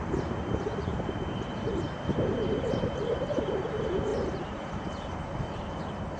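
Outdoor ambience: a low, uneven rumble of wind on the microphone, with birds chirping and calling and a steady high thin tone.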